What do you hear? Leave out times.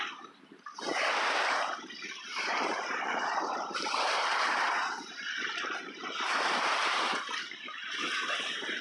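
Small lake waves washing onto a gravel shore.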